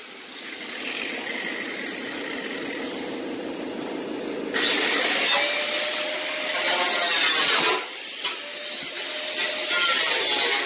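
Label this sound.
power tool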